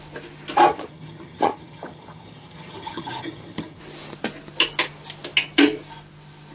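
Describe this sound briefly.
Small metal parts clinking and tapping as a thin wire and its spring fitting are worked by hand at the carburettor.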